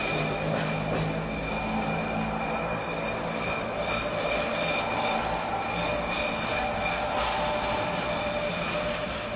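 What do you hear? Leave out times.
Electric railcar of the Budapest cogwheel (rack) railway running along the track.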